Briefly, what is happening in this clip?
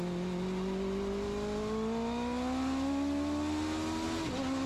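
Legends race car's Yamaha four-cylinder motorcycle engine, heard from the cockpit.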